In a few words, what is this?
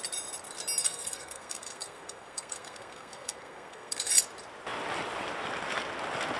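camping gear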